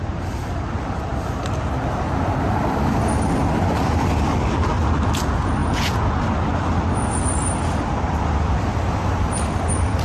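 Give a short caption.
City street traffic.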